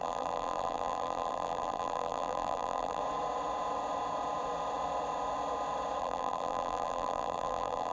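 Custom FPV quadcopter's four 2650 kV brushless motors armed and spinning at idle while the craft sits on the ground: a loud, steady, even whine that holds one pitch, picked up up close by the GoPro mounted on the quad.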